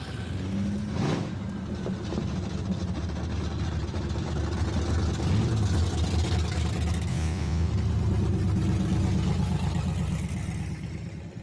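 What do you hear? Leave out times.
A line of classic cars and hot rods driving slowly past, their engines rumbling one after another.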